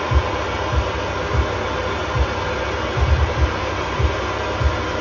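Gas torch flame burning with a steady hiss as glass is worked into beads, with soft low thumps now and then.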